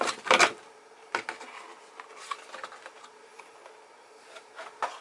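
Cardboard packaging being handled: a short rustle and scrape in the first second as a cardboard insert is lifted out of its box, then a few faint taps and rubs of cardboard.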